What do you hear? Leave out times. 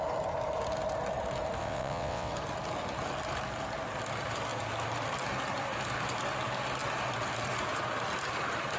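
Electric model subway train running along its track: a steady whir of motor and gearing, with the wheels rumbling and ticking lightly over the rails.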